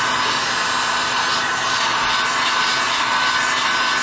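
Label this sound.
heat gun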